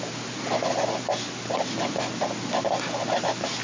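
A pen writing words on graph paper: a run of faint, short scratching strokes of the tip on the paper, starting a little under a second in.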